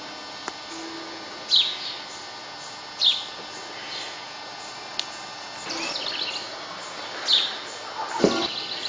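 A bird calling outdoors: loud, sharp down-slurred chirps three times, with short quick trills between them, over a low steady background. There are a couple of dull thumps near the end.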